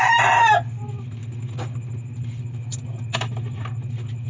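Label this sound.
rooster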